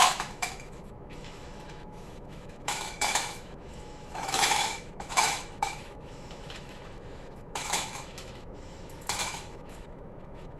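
Small hard coloured pieces clattering into clear plastic cups as they are sorted by colour, in about six short scattered bursts.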